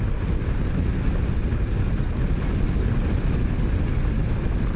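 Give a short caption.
Steady wind rumble and road noise on the microphone while riding a Kymco Xciting 500 maxi-scooter at speed, loud and unchanging.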